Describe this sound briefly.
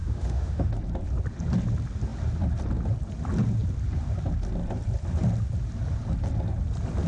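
Wind buffeting the microphone on the bow of a rowing pair shell, over water rushing along the hull and the recurring splash of the oars as the crew rows.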